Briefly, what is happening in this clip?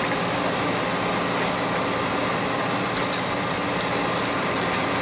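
Jenz HEM 561 Z wood chipper running steadily as a crane grapple feeds it wood.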